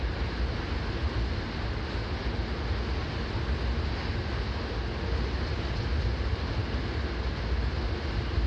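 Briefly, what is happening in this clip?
Hankyu 1000 series electric train pulling out of the platform and gathering speed.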